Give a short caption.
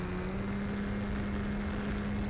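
Multiplex FunCub's electric motor and propeller heard from the onboard camera, over a steady rush of air noise.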